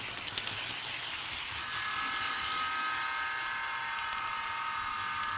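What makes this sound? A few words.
model train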